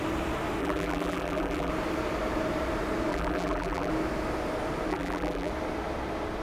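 ICE high-speed train passing close by: a steady rolling rush of wheels on rails, with a steady hum running under it.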